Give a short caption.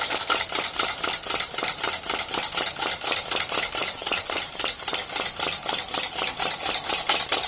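Small vacuum (flame-licker) engine of a Gakken model car being started by hand.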